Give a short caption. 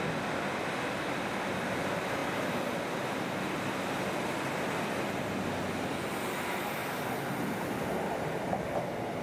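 A Northern Trains Class 156 Super Sprinter diesel multiple unit pulling out of the station and passing close by, its underfloor diesel engines and wheels on the rails making a steady noise.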